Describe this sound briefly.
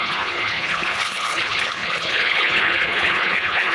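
Sabudana (sago) vadas deep-frying in a kadai of hot oil: a steady, even sizzle with crackling bubbles.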